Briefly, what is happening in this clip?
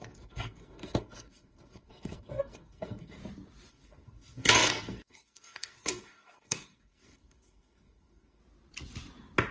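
Thin wooden puzzle pieces of a tank model being pressed and slid into each other's slots by hand: irregular clicks, taps and short scrapes of wood on wood, with a few sharper snaps as pieces seat.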